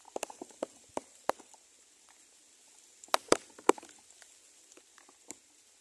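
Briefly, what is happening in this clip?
Irregular sharp taps and light patters, coming singly or in short clusters of a few, with a faint steady high tone underneath.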